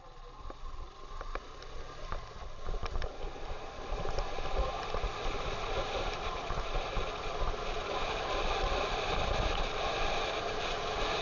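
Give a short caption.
Wind buffeting the microphone of a camera on a moving motorcycle, over the low running of the bike's engine and its tyres on a rough concrete road.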